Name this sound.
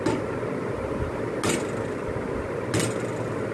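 egg cracking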